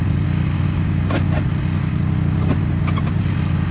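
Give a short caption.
Wood-Mizer LT15 portable bandsaw mill sawing a board from an ash log.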